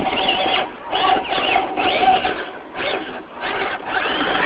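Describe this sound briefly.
Losi Night Crawler radio-controlled rock crawler's electric motor and gear drivetrain whining in short, repeated bursts as the throttle is pulsed on and off while it climbs over rocks.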